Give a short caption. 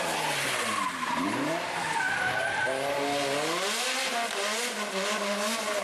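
Toyota GT86 drift car sliding sideways, its engine revving up and down again and again while the tyres squeal and spin.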